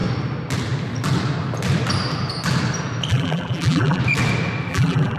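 A basketball being dribbled, bouncing on a court floor about twice a second in an uneven rhythm, with a few short high squeaks between the bounces.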